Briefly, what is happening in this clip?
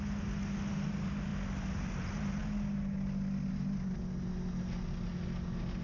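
Honda VFR800's V4 engine running at road speed, with wind noise over the microphone.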